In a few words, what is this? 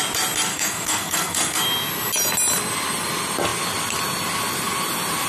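hammer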